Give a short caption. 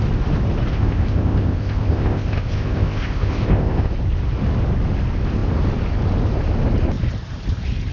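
Wind buffeting the onboard camera's microphone over the rush of water and spray from a foiling A-Class catamaran at about 22 knots.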